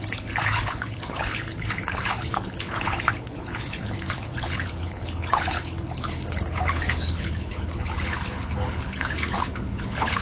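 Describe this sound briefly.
Water splashing and dripping in a plastic basin as hands scoop and rub water over a baby monkey being bathed, in many small, irregular splashes and drips.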